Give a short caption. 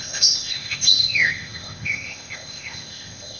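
Birds chirping: short, sharp calls that sweep quickly down in pitch, coming in clusters of several at a time, over a faint steady high-pitched background.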